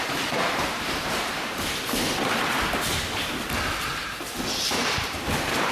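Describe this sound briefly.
Full-contact karate sparring: irregular thuds of punches and kicks landing and feet striking the mats, with voices shouting at times.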